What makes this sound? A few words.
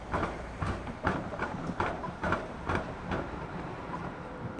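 tram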